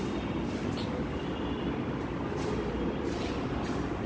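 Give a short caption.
Steady low rumble of background noise.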